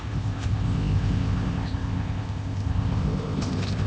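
Toyota Land Cruiser Prado's engine running as the SUV pulls away along a dirt track, growing louder from about a second in.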